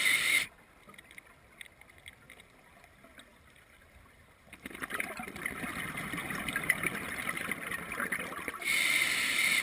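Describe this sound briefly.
Scuba diver breathing through a regulator in three slow cycles.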